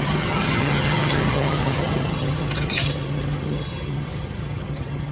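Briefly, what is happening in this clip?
Small metal clicks of a screwdriver working on a motorcycle carburetor body as its jets are unscrewed.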